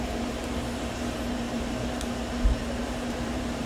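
A steady low machine hum with fan-like noise. A small sharp click comes about two seconds in, then a soft low thump.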